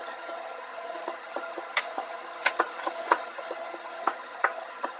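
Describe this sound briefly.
Wooden rolling pin rolling out puff pastry dough on a Teflon baking sheet: rapid, irregular wooden clicks and knocks with rubbing, over a faint steady hum.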